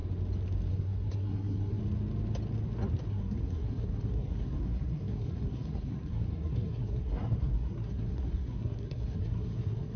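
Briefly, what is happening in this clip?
Car driving on the road: a steady low rumble of engine and tyres.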